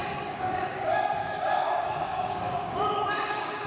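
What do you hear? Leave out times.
Basketball being dribbled on a hardwood gym floor during play, with voices of players and onlookers, all echoing in a large hall.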